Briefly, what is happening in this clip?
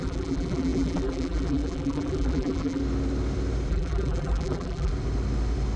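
Motorcycle engine running steadily at road speed, its pitch shifting a little up and down, under a heavy rush of wind and road noise on the camera microphone.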